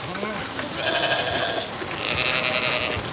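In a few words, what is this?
sheep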